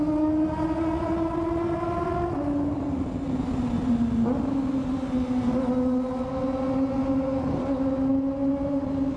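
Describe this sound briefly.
Kawasaki ZX-25R's 250 cc inline-four engine pulling under throttle.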